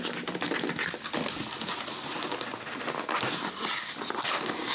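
Hands handling and opening a cardboard shipping box: steady rustling, scraping and small clicks of cardboard, with a few louder rasps in the second half as the box is pulled open.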